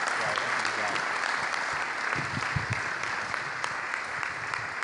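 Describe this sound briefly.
Congregation applauding, many hands clapping steadily.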